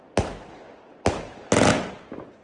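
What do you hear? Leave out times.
A 130-shot Zena Kracherblitz compound fireworks cake firing shot after shot.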